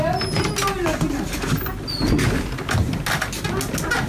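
Wooden bunk bed creaking and knocking as someone climbs its ladder and settles onto the top bunk, with short squeaks and scattered knocks, after a sharp click at the very start.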